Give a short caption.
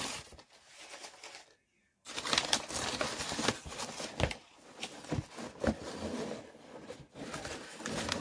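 Brown kraft packing paper crumpling and rustling in irregular bursts as hands push it aside inside a cardboard shipping box.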